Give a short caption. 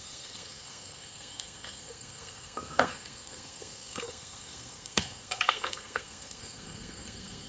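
Machete blade scraping and knocking on a thin bamboo strip being shaved into a skewer: scattered short scrapes and clicks.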